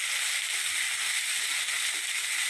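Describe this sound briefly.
Oil sizzling steadily as chopped tomatoes and onions fry in a nonstick kadai, with a few soft knocks of a wooden spatula stirring them.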